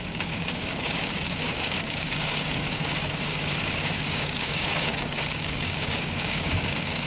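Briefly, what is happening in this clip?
Heavy rain hitting a moving car's windshield and roof, heard from inside the car as a steady hiss, with the low hum of the engine and tyres underneath.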